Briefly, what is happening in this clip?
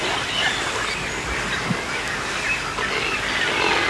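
Many birds calling and chirping together over outdoor background noise.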